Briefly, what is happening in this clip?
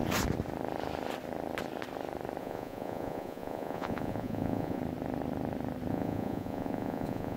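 Kitten purring softly and steadily in its sleep.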